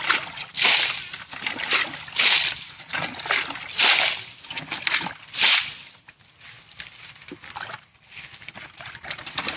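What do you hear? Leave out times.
Muddy ditch water being bailed with a plastic bucket.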